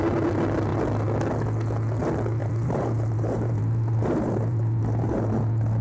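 The ATR 72-500's turboprop engines and propellers, heard from inside the cabin as the aircraft rolls along the runway: a loud, steady drone whose low tone steps up in pitch about a second in and then holds.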